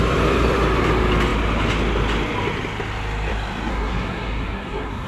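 Manitou telehandler's diesel engine running as the machine drives, steady and slowly fading.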